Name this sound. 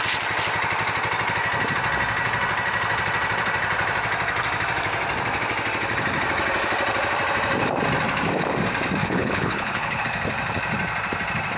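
ATV engine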